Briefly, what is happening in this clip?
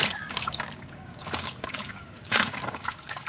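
Water sloshing and pouring out of a plastic bucket as it is tipped over.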